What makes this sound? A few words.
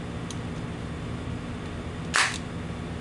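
camera shutter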